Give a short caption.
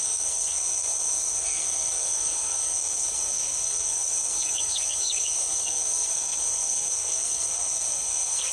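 Insects, likely crickets, chirring in a steady high-pitched drone.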